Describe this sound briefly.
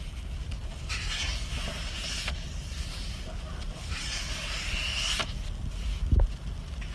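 Sketchbook pages being turned by hand.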